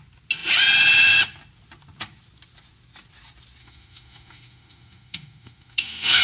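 Cordless power driver whirring in two short runs of about a second each, one near the start and one about five and a half seconds in, loosening the hose clamps on a rubber air intake tube. Faint handling clicks between the runs.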